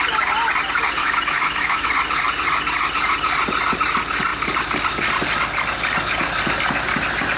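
Machinery running at a concrete pour: a steady, busy mechanical noise, joined about three and a half seconds in by a rapid rattling clatter.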